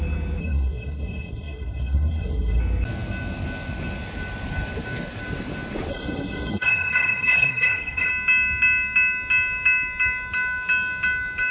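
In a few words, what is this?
alarm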